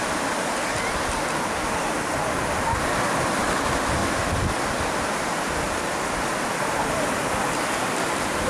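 Small waves breaking and washing onto a sandy beach: a steady rush of surf, with uneven low gusts of wind on the microphone.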